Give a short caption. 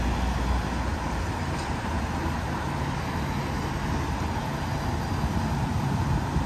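City street traffic.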